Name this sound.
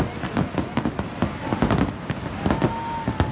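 fireworks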